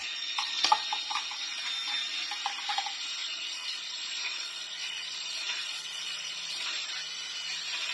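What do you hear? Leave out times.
Vertical slow juicer.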